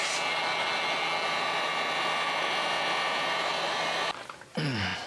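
Electric heat gun blowing steadily, a fan hiss with a faint motor whine, drying rinsed steel tools; it is switched off about four seconds in.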